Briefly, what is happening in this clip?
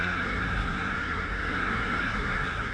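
Off-road vehicle engine running at a steady speed over sand, with wind rushing over the microphone.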